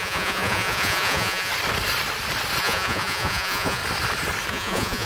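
Passenger train running at full speed: a steady rush of wheel and running noise with a low rumble underneath.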